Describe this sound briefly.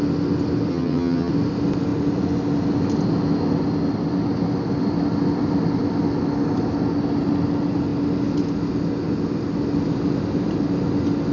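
Jet airliner cabin noise in flight: the steady rush of engines and airflow, with a constant low hum.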